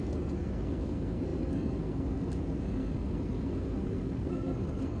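Steady, loud low rumble inside an airliner's passenger cabin, from engine and airflow noise.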